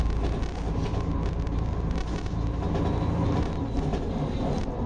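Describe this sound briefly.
Car driving uphill heard from inside the cabin: a steady low rumble of engine and tyre noise on the wet road.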